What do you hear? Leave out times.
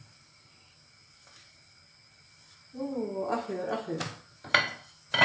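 Scattered single knocks and clatters of kitchen work: a thin wooden rolling pin and a frying pan on the counter and gas stove as a round of flatbread dough is lifted and laid in the pan.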